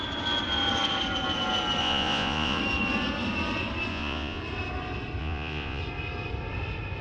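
Airliner jet engines running: a steady rumble under several whining tones that fall slowly in pitch.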